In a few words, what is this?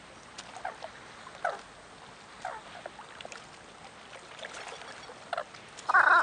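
animal calls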